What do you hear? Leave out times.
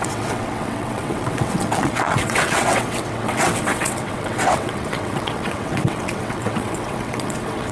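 A Welsh corgi and a black cat eating pieces of raw salmon from a hand.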